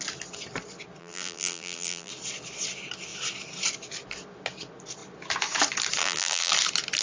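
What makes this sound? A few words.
card pack wrapper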